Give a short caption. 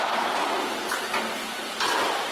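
Thin sheet metal sliding and scraping as it is fed and positioned along a seam-locking machine.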